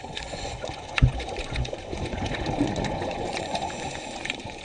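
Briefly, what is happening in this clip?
Muffled underwater noise picked up by a camera held underwater.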